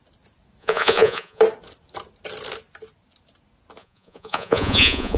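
Small bird splashing in a plastic bird bath: short bursts of water spatter and flicking against the plastic, with a louder, fuller rush of splashing near the end.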